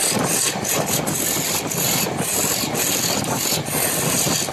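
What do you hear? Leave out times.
Wood lathe spinning a cup blank while a hand-held gouge cuts into it: a scraping hiss from the tool on the wood, broken by many short clicks.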